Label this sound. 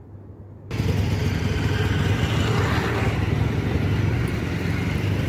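traffic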